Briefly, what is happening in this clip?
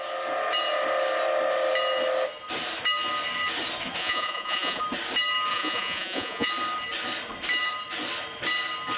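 Canadian National No. 89, a 2-6-0 steam locomotive, blowing its steam whistle in three long blasts, the last dropping lower in pitch before it stops. Under and after the whistle comes the steady rhythmic chuff and hiss of its exhaust as it runs.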